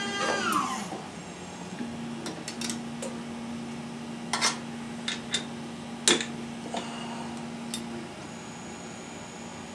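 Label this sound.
lathe motor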